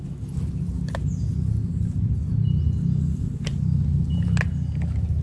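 Outdoor ambience: a steady low rumble with a few sharp clicks, the loudest about four and a half seconds in, and short, thin high chirps.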